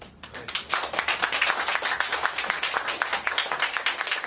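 Audience applauding, the clapping building up over the first second, then cutting off suddenly.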